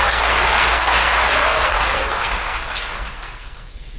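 Applause from a small audience, fading away over a few seconds, with a few faint voices in it.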